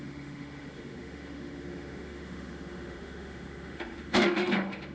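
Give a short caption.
Hitachi ZX-30 mini excavator's diesel engine running steadily while the boom and bucket are worked.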